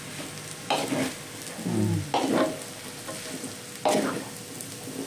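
Fried noodles sizzling steadily in a wide wok while a wooden spatula stirs them, with three sharp scrapes or knocks of the spatula against the wok.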